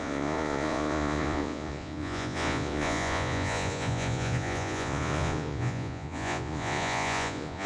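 Monster truck engines revving hard, the pitch climbing and dropping in repeated surges, with a strong rising rev about six and a half seconds in.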